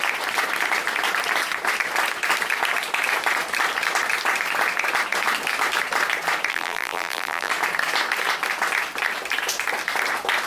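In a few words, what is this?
applause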